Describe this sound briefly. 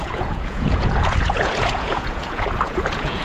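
Hands paddling a surfboard through shallow water: repeated splashing and sloshing strokes over a steady wash of water.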